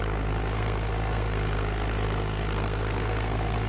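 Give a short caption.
Massey Ferguson tractor engine running steadily under load while pulling a two-bottom moldboard plow through sod.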